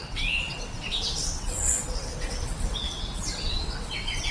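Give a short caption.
Small birds chirping and singing in short, rapid trills, over and over.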